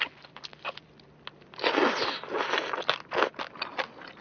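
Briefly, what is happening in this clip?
Close-up crunchy chewing of crisp rau tiến vua, a lettuce-family stem vegetable, in rapid crackling crunches.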